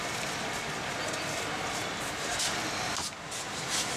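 Steady background noise with one sharp click about three seconds in.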